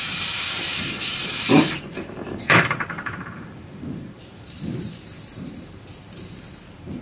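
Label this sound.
aerosol spray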